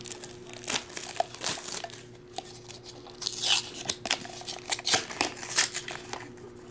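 Clear plastic shrink-wrap being torn and crinkled off a small cardboard trading-card box, then the box being slid open and its cardboard insert pulled out: irregular crackles and brief tearing rustles. A faint steady hum runs underneath.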